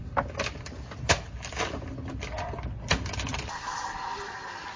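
Espresso machine steam wand hissing steadily into a stainless milk pitcher, steaming milk, from about three and a half seconds in. Before it, a low hum with a few sharp clicks and knocks from the coffee-making gear.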